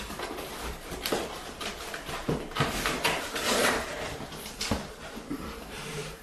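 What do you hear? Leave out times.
Cardboard rubbing and scraping as an inner carton is slid up and out of a larger shipping box, with a series of short scuffs and knocks.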